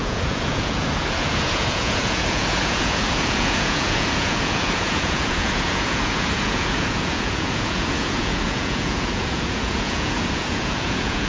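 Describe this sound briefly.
Steady rush of river water pouring over the low weirs of a concrete channel, with wind rumbling on the microphone.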